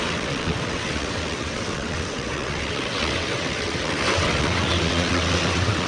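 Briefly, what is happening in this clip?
Sea surf washing and breaking on a rocky shore, a steady rush with wind on the microphone.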